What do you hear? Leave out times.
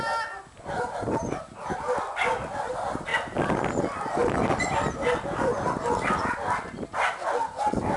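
Dogs barking on and off, with people talking indistinctly.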